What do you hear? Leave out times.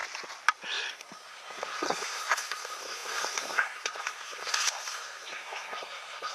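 Indistinct voices among irregular rustling and scattered sharp clicks and knocks, with no steady sound underneath.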